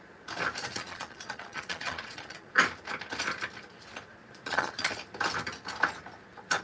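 Irregular light clicks and clatter of painting tools being handled while a brush is picked out, a few knocks louder than the rest.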